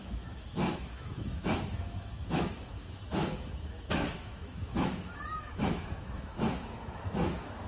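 Steam locomotive exhaust beats heard from a coach behind it: an even chuff a little over once a second over the running rumble of the train.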